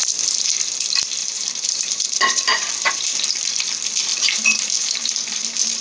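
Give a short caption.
Slit okra pods frying in very hot mustard oil in a wok: a steady sizzling hiss with many small crackles and pops.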